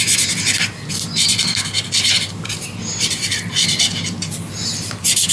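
Pen nib scratching across lined paper as words are written by hand, in short runs of strokes with brief pauses between words.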